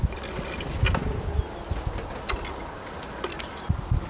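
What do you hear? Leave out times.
Scattered light clicks and knocks.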